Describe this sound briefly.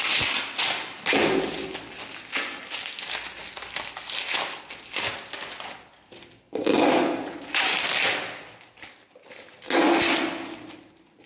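Paper and plastic wrapping crinkling and rustling in irregular bursts as a wrapped bundle is unwrapped by hand.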